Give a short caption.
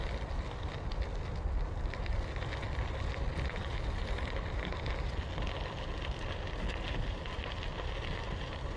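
Bicycle tyres rolling over a gravel trail, a steady crunch full of small crackles from the stones, with a low wind rumble on the microphone.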